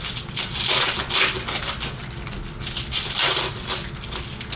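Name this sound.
card pack wrapper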